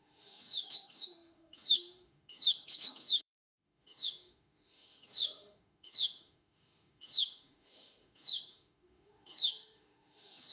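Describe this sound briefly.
Juvenile white-eye (pleci) begging calls, the young calling for their parents, used as a bird-trapping lure.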